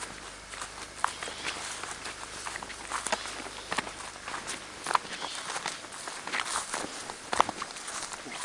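Footsteps through tall dry grass and low scrub: irregular crunching and rustling of stems and twigs underfoot, stopping shortly before the end.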